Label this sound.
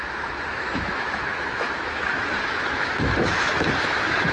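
river rapids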